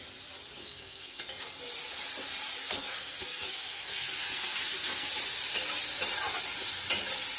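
Onions and a fresh spice paste of cumin, ginger, garlic and chilli sizzling in hot oil in a frying pan, stirred and scraped with a steel spatula that clicks against the pan. The sizzle grows louder about one and a half seconds in.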